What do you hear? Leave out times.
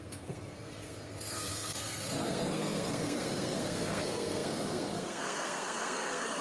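Steady hissing, whirring machine noise from shock absorber fabrication work. The pitch and character change abruptly several times.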